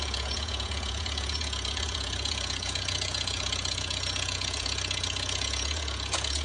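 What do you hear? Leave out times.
1949 Farmall Cub's small four-cylinder engine running steadily as the tractor pushes manure with its blade.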